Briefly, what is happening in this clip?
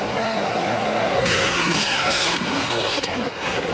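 Several small two-stroke engines whining and revving together, their pitch sweeping up and down in overlapping arcs.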